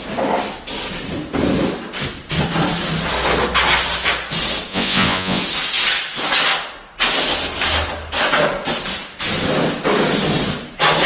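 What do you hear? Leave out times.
Compressed-air tool on the shop air line running in on-off bursts, a loud hissing rush of air with rough sanding against the truck cab's rusty wheel-arch sheet metal and filler.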